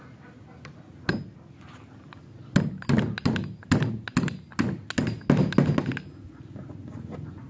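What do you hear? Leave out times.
Hammer driving a small wooden locking wedge into a timber scarf joint.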